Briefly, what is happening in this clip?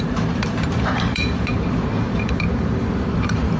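Light metallic clicks and clinks as a stainless-steel faucet spout, its fitting and a pair of pliers knock against each other and the brass valve body during assembly.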